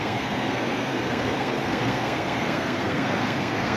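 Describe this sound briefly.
Automatic car wash running: tall rotating cloth side brushes scrubbing a car amid spraying water, a steady rushing hiss.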